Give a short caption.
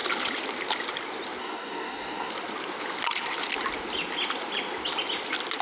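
Steady running water of a shallow, stony river, with a few sharp isolated knocks over it.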